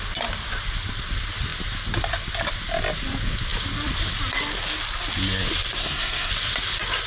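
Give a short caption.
Potatoes, peppers and tomatoes frying in oil in a pan over a wood fire, sizzling steadily.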